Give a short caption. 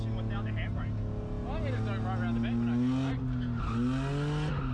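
Nissan Skyline R33's engine heard from inside the cabin, revving up and dropping again over and over through a drift run.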